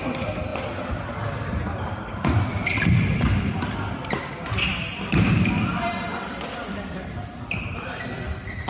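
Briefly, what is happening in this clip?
Badminton rallies: sharp racket-on-shuttlecock hits at irregular intervals, mixed with players' footfalls on the court floor and voices chattering around the hall.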